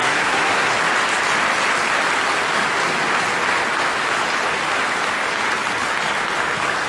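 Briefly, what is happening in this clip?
Audience applauding.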